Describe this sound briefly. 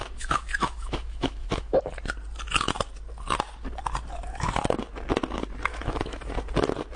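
Close-miked biting and chewing of hard frozen ice discs coated in matcha powder: a dense, continuous run of sharp crunches and cracks as the ice breaks between the teeth, over a steady low hum.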